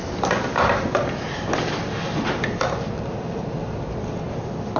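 A few sharp plastic clicks and knocks as a small food processor's lid and bowl are taken off its base, the loudest about a second in.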